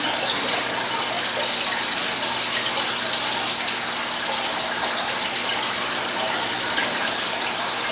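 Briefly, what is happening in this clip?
Aquarium water circulation running steadily: a constant rush and splash of water into the tank, with a low, even pump hum underneath.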